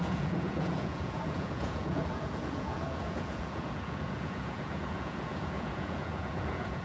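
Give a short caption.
Tobu 9050 series electric train heard from inside its unmotored control trailer car while running: a steady rumble of wheels on rails.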